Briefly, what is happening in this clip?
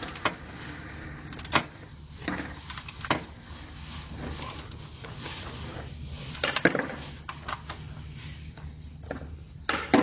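Metal hand tools and parts clinking and knocking under a car, with irregular sharp clicks through the whole stretch over a steady low hum.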